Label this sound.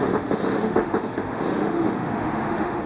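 go-kart engine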